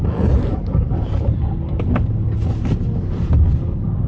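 Steady low rumble of a car driving, heard inside the cabin, with rustling and a few light knocks from the phone being handled.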